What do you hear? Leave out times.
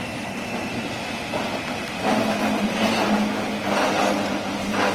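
A Rhaetian Railway Ge 4/4 I 'Crocodile' electric locomotive running slowly past on its own.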